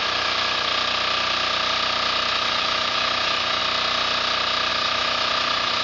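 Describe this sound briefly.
Single-cylinder KOOP diesel engine of a log splitter running steadily at a constant speed, driving the hydraulic pump.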